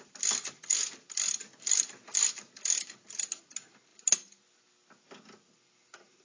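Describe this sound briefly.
Hand ratchet and socket spinning out a brake caliper bracket bolt.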